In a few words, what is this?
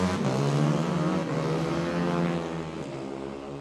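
motorcycle engine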